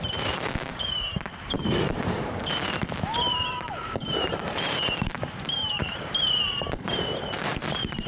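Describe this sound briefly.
Consumer fireworks finale heard at close range: an irregular string of sharp bangs from aerial shells bursting, with crackling sizzle trailing after several of them.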